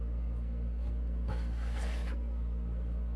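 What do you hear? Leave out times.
Shop-made wooden grooving plane cutting a groove along a board.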